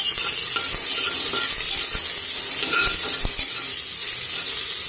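Sliced onions sizzling in hot oil in a pressure cooker while a steel spatula stirs them, scraping and clicking against the pot, with one sharp knock about three and a half seconds in.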